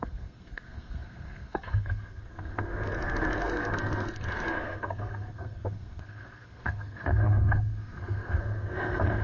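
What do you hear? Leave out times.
Kayak being paddled: double-bladed paddle strokes splashing and dripping in the water in irregular swells, with sharp knocks and clicks now and then against the plastic sit-on-top hull.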